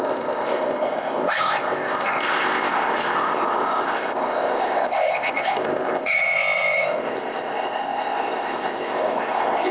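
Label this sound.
gunfire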